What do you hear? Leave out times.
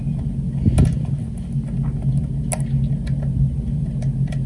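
Light, scattered clicks of a hook pick lifting and setting pin tumblers in a lock cylinder, over a steady low hum.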